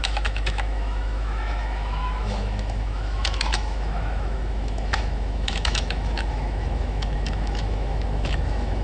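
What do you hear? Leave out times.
Computer keyboard being typed on in several short bursts of quick key clicks, over a steady low hum.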